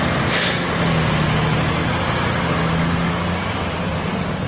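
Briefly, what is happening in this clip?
Fire trucks' engines running.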